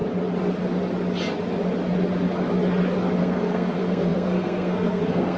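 A steady low mechanical hum with an even airy hiss, like a fan or other running machine, and one short hiss about a second in.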